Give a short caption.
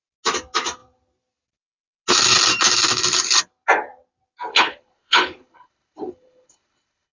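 Welder's arc crackling in separate short bursts on steel.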